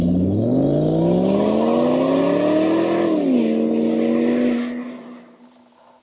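Car engine idling, then revved once: the pitch climbs for about three seconds, drops back, holds briefly and fades out.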